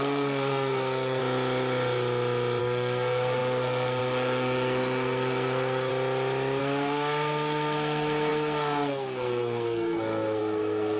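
Portable fire-sport pump engine running at high revs under load, driving water through the hoses. Its pitch climbs a little about two-thirds of the way in, then drops as the engine is throttled back near the end.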